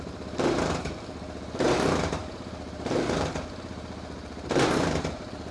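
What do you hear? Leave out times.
KTM 690 Enduro R's single-cylinder engine idling through a newly fitted Wings aftermarket exhaust.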